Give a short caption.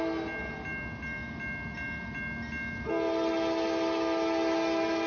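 A Norfolk Southern diesel locomotive's horn sounds the grade-crossing signal.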